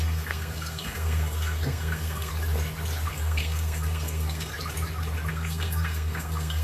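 Pot of liquid simmering on a stove burner: small, irregular bubbling pops and drips over a steady low hum.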